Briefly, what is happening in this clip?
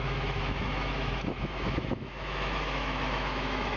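John Deere 672A motor grader's diesel engine idling steadily.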